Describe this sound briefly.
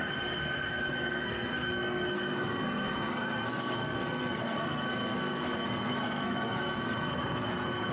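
Steady drone of running chiller-plant machinery, electric motors and pumps, with a constant high whine over a low rumble.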